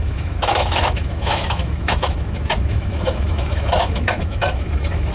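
Irregular sharp clicks and knocks of hand tools and metal parts being handled, over a low steady hum.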